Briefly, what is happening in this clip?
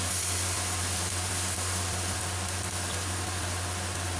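A steady low hum under a constant hiss.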